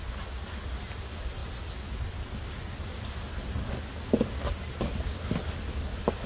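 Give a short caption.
Insects trilling steadily at a high pitch.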